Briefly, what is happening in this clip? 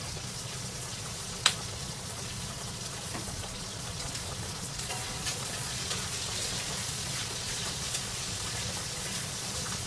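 Bacon pieces sizzling steadily in a wok.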